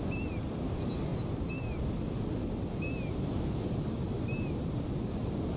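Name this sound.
gull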